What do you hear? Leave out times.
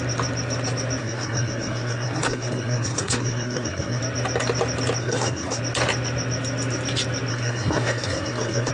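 Scattered small clicks and taps of hands and a screwdriver working on a plastic emergency-light housing and its circuit board.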